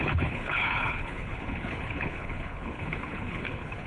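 Land Rover Defender moving slowly on a muddy lane, heard from inside the cabin: steady engine and road noise, with a heavy thump about a third of a second in.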